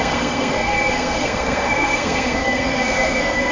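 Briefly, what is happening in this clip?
An automatic FPC die-cutting machine with its loader and unloader running: a steady machine whir with a thin high whine.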